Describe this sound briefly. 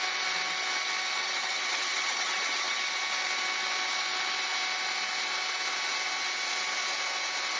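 CNC router spindle running with a steady high whine while a small end mill cuts into plywood.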